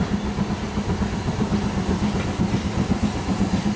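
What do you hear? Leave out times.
Steam-hauled train.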